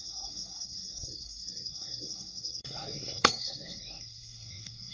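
A steady, high-pitched insect chorus, with faint voices under it in the first half and one sharp knock about three and a half seconds in.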